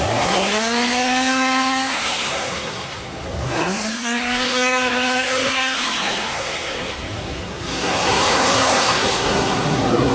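A chainsaw engine revved up hard three times, each time climbing to a steady high pitch, holding for a second or two and dropping back. The third rev starts about seven and a half seconds in and is cut off abruptly at the end.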